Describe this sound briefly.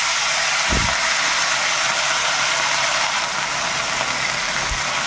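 Wet fenugreek greens frying in hot oil in a wok.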